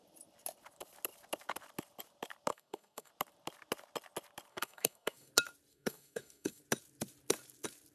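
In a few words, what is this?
tool strikes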